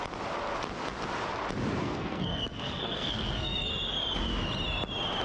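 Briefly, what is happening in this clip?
Daytime fireworks going off.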